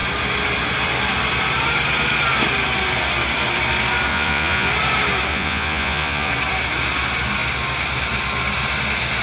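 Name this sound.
truck engine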